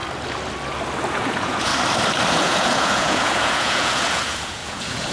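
Small waves of the Baltic Sea breaking and washing up on a sandy beach. The surf swells to its loudest about one and a half seconds in and eases off again about four and a half seconds in.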